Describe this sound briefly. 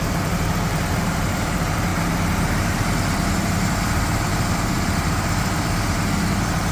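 Tractor diesel engine running steadily at working speed, driving a silage bagger, mixed with the clatter of the bagger's machinery as chopped corn silage is fed into it from a forage wagon.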